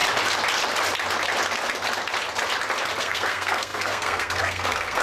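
A roomful of people applauding, many hands clapping at once in a dense, even patter.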